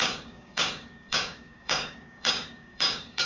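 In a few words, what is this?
hammer on anvil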